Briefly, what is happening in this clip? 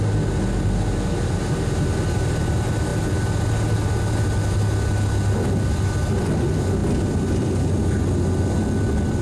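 Van's RV-8's piston engine and propeller running steadily, heard from inside the cockpit, with its low note shifting slightly a couple of times.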